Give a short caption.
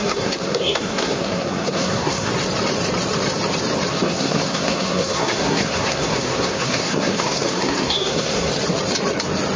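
Noodles stir-frying in a large wok over a high gas flame: a steady hiss of burner and sizzle, with the ladle stirring and tossing the noodles in the pan.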